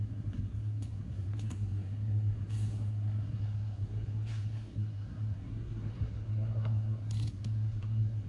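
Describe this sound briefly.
Car service workshop under a lifted car: a steady low hum, with scattered sharp clicks and clinks of hand tools and parts as a mechanic works at an access opening in the car's undertray.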